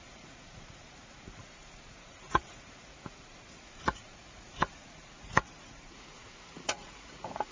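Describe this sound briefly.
Chef's knife cutting peeled raw potatoes on a wooden cutting board: about ten sharp knocks of the blade meeting the board, at uneven intervals over a steady background hiss.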